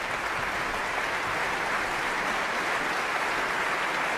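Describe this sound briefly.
Concert audience applauding.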